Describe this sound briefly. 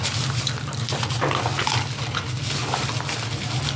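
American Bully puppies eating dry kibble from a pan: irregular crunching and clicking of kibble, over a steady low hum.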